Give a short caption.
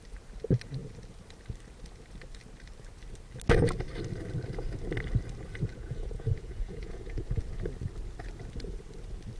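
Muffled underwater noise heard during a spearfishing dive.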